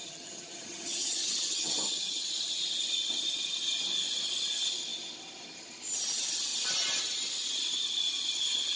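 Grinder bevelling the edges of metal barge connection blocks, a loud high-pitched grinding hiss that fades out three times and starts again abruptly each time.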